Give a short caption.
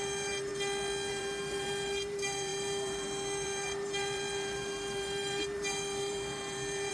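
QUICK K6090T CNC router carving a wooden board with its 2.2 kW water-cooled spindle: a steady, loud spindle whine.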